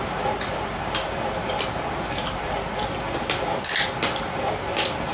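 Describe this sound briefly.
Two people eating rice and chicken curry with their hands: scattered, irregular wet clicks of chewing and lip-smacking.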